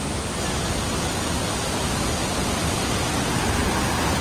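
Steady roar of the 83-metre Montmorency Falls, a dense, even rush of falling water that grows slightly louder over the few seconds.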